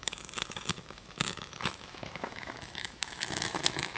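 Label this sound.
tinder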